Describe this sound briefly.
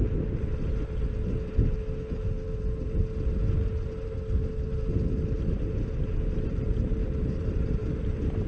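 Xiaomi Mi Scooter Pro 2 electric scooter riding along an asphalt road: a steady one-note hum over a dense rumble of tyres and wind on the microphone.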